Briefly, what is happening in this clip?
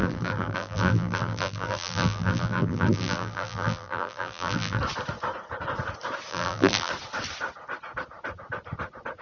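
Labrador retriever panting rapidly and hard, right against the microphone of a camera worn on the dog, out of breath from running.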